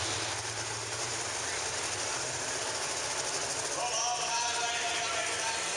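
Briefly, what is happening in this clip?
Turbocharged diesel pulling tractor running at full throttle during a pull.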